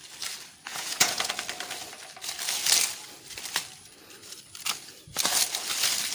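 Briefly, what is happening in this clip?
Grapevine leaves rustling and crinkling in repeated bursts as they are pulled and torn off the trellised vine, with a few sharp clicks of pruning shears.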